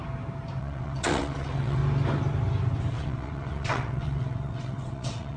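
Dishwasher top cover panel clicking free of its clips and sliding off the machine. There is a sharp click about a second in, a second click near four seconds, and a low sliding noise between them.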